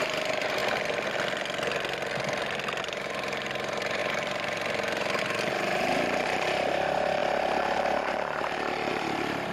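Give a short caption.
A small boat motor runs steadily as it pushes the canoe upstream. Its pitch and loudness change several times as the throttle is eased and opened.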